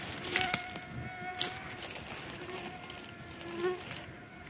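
A flying insect buzzing close by: a thin, wavering whine that comes and goes, with one sharp click about one and a half seconds in.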